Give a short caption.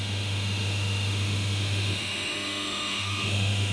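An LG semi-automatic washing machine's end-of-cycle buzzer sounds as a steady electric buzz, signalling that the wash timer has run out and the wash is finished.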